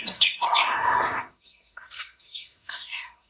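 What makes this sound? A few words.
bird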